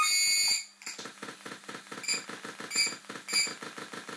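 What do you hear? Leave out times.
NDR-113 noise machine built on the SN76477 sound-generator chip, played by flicking its switches.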